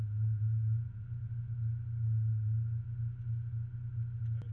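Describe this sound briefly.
Rally car's engine idling steadily, heard from inside the cabin while the car stands at the stage start.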